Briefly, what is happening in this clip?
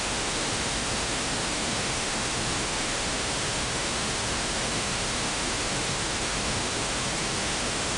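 Loud, steady hiss of static-like white noise, unchanging throughout, with no tones or separate events.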